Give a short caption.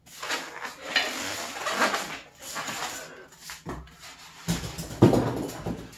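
Plastic wrap crinkling and styrofoam packing end caps rubbing as a computer case is pulled free of its packaging.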